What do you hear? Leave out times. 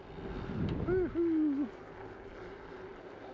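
Bicycle riding along a paved road: a steady hum under a rush of air on the microphone.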